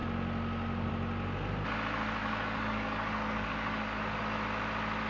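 Old Clark forklift's engine running steadily as it tows a heavily loaded boat trailer across grass. The sound changes abruptly about two seconds in, then the engine hum carries on.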